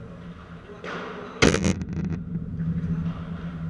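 A padel ball hit hard about one and a half seconds in: one loud, sharp crack that rings briefly in the hall, followed by a few fainter clicks.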